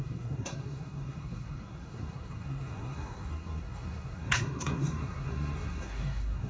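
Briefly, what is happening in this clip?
Breaded snacks shallow-frying in a nonstick pan with a faint sizzle, under a steady low hum.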